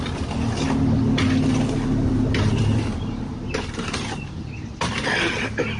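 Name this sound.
engine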